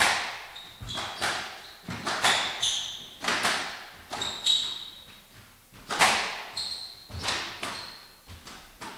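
Squash rally: a squash ball hit hard again and again, cracking off rackets and walls one or two times a second, each hit ringing out in the enclosed court. Short high squeaks of court shoes on the wooden floor come between the hits.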